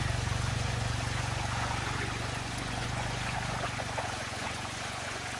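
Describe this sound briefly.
Water rushing steadily as it swirls down a whirlpool vortex.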